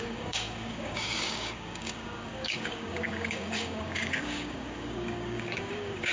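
Light clicks and taps as an egg is cracked on a ceramic bowl and its shell pulled apart, then near the end a quick burst of clatter as a wire hand whisk starts beating the batter against the bowl.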